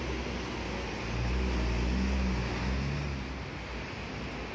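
A bus's diesel engine rumbling low as the coach pulls away, fading about three and a half seconds in, under the steady hiss of heavy rain.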